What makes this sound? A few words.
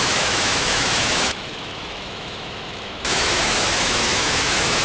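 radio receiver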